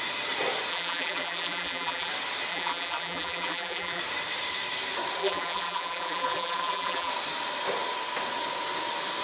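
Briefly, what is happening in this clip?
Steady hiss of steam escaping from the 1895 Worth-McKenzie triple-expansion steam engine.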